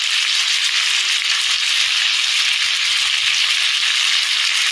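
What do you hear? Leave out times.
Chopped onions and tomatoes sizzling steadily in hot cooking oil in a pot.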